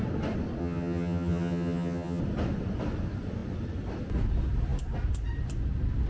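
Passenger train running on the rails: a steady low rumble with a few sharp clicks, the rumble growing louder about four seconds in.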